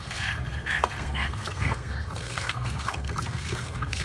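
Water splashing and sloshing in a red plastic tub as a French bulldog paddles about in it, with a few short dog vocalisations in the first second and a half.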